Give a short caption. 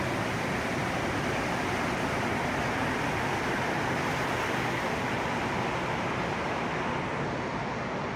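Montreal Metro rubber-tyred trains.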